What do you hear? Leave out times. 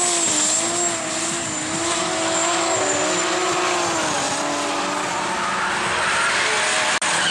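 Drift car engines running at high revs, their pitch swinging up and down again and again as the throttle is worked through the slide, with tyres squealing and skidding.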